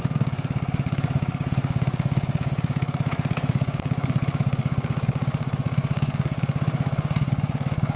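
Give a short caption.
Homebuilt tractor's engine running steadily while the tractor is driven slowly.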